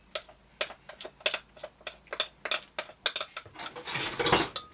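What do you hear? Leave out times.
A metal spoon clinking and scraping against a glass mixing bowl as cake batter is scraped out.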